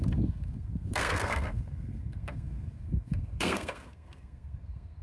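Two crunching clatters of broken television casing and debris being shifted on dry leaves, one a bit over half a second in and a shorter one near the middle, over a low rumble.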